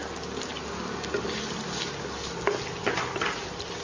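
Chopped onions sizzling in hot oil in a nonstick pan, with a few scraping strokes of a wooden spatula stirring them in the second half.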